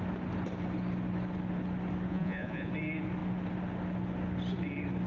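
A man's voice speaking indistinctly through a handheld microphone and outdoor loudspeaker, over a steady low hum and a constant noisy background.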